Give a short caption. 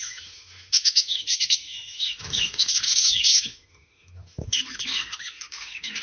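A group of budgerigars singing and chattering in a dense, almost unbroken run of high chirps and squawks.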